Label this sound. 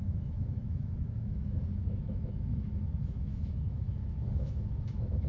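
train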